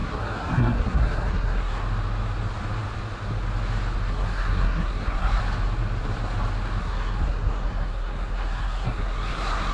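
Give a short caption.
Car driving on a wet street in the rain, heard from inside the cabin.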